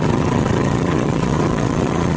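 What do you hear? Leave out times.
Royal Enfield Classic 350's single-cylinder engine running through an aftermarket Indori silencer on a moving motorcycle, heard close to the silencer tip: a steady string of deep exhaust thumps, the 'dug dug' beat that this silencer is fitted for.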